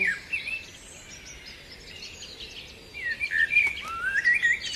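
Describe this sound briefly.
Small birds chirping and trilling in many short calls.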